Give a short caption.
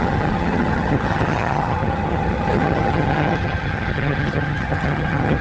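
Engine of a cruiser-style scooter running steadily at road speed, heard from the rider's seat with wind noise on the microphone.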